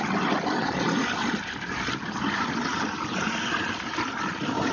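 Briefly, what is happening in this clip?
Three-quarter-horsepower two-stage InSinkErator garbage disposal running under load, grinding rotting fruit and vegetable scraps with water into pulp. The grinding noise is loud and rough, changing texture as scraps are pushed into the drain, with a few brief dips.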